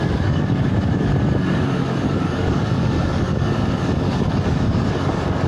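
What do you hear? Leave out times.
Bajaj Boxer BM 125 X motorcycle's single-cylinder four-stroke engine running steadily at town riding speed, under a steady rush of wind and road noise.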